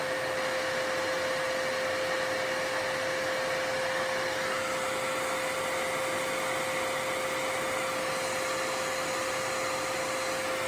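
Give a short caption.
A drill press runs steadily while boring plywood.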